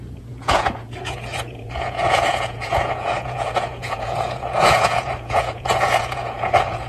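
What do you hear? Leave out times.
A hand pressing and rolling a dough-wrapped hot dog in dry panko breadcrumbs on a plate: repeated, irregular scraping and rustling of crumbs against the plate.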